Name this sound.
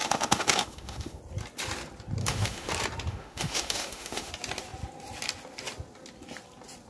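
plastic bottle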